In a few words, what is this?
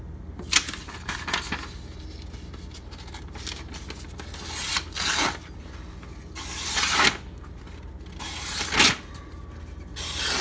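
cleaver cutting paper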